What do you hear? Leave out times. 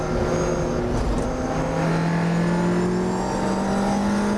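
Classic racing car's engine heard from inside the cockpit under hard driving.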